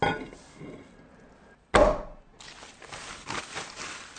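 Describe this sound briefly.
Paper wrapping crinkling and rustling as a package of raw meat is unwrapped.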